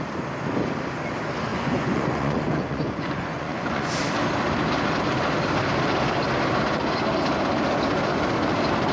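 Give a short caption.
Diesel engine of a Peterbilt semi tractor with straight stacks, running as it pulls a flatbed loaded with lumber slowly past and away, loudest as it goes by, with a few sharp clanks.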